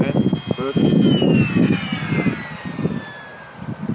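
High-pitched whine of a Multiplex Funjet Ultra's electric motor and pusher prop. It holds steady, then falls in pitch and fades over a couple of seconds as the jet comes in low. Gusty wind buffets the microphone underneath.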